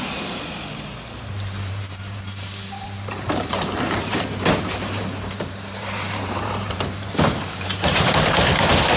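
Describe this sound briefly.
Mack MRU garbage truck with a McNeilus rear-loader body running at the kerb, its engine humming steadily and rising as it pulls ahead to the next stop, with a brief brake hiss.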